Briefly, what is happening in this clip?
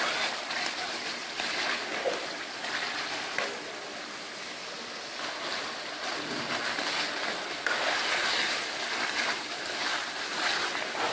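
Mutton pieces sizzling steadily as they fry in ghee in a steel kadai, being browned (bhuna), while a steel spatula stirs them, scraping and knocking against the pan with frequent sharp clicks.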